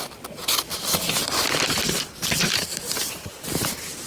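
A paperback book's page being turned, a run of crinkly paper rustles that are loudest about one and a half seconds in, then a few softer ones.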